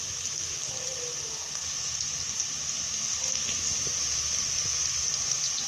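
Beef and sliced onions sizzling in oil in a pot: a steady hiss with small crackles scattered through it, the onions almost golden brown.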